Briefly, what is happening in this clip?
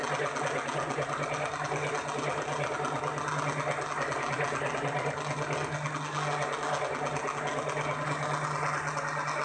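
Electric blender motor running steadily with its lid on, a constant hum under a dense whirring noise, blending whole eggs with salt, sugar, garlic, black pepper and vinegar: the first stage of mayonnaise, before any oil is added.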